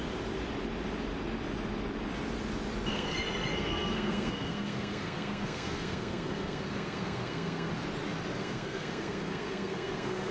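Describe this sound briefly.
New York City subway trains running through the station: a steady heavy rumble of wheels on rail.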